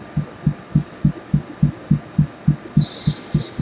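Fingertips tapping on the upper chest near the collarbone during EFT tapping: faint, dull taps in a steady rhythm, about three to four a second.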